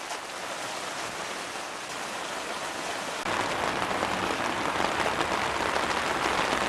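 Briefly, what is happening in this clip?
Swollen, flooding river water rushing against and under a low bridge, a steady rushing noise.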